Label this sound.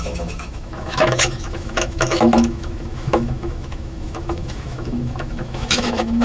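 handling clicks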